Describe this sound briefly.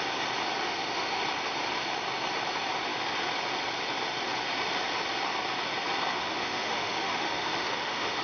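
Propane torch flame hissing steadily while it heats a copper sweat joint for soldering.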